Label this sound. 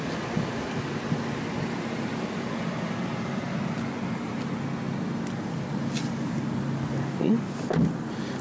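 car door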